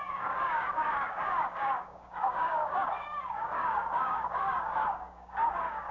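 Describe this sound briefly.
Many high young voices shouting and calling over one another, on a thin, muffled old film soundtrack with a low steady hum underneath.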